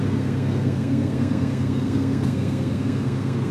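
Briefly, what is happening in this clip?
Aquarium equipment running: a steady low mechanical hum.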